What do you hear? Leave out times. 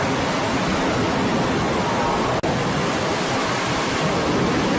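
A quieter steady hiss.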